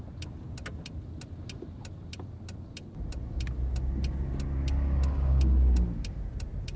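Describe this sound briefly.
Car engine noise heard from inside a car.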